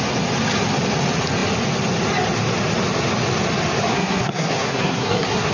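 Steady, loud rushing of a fast, muddy flash-flood torrent pouring down a street. There is a brief click about four seconds in.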